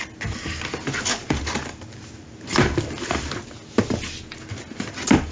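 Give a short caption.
Shrink-wrapped trading-card boxes being handled, lifted out of a cardboard shipping box and set down in stacks on a table.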